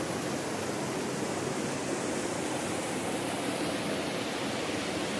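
Shallow hot-spring river running steadily over gravel and stones, a constant rushing with no breaks.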